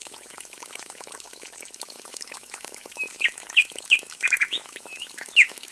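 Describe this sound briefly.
A bird chirping in four spells of quick repeated notes, the loudest sound, over a steady hiss of a thin stream of water pouring from a small pump's pipe onto sand.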